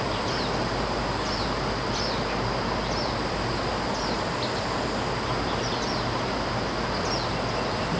桃米巷, 埔里鎮桃米里 - Bird calls
In the morning, Bird calls, The sound of water streams
Zoom H2n MS+XY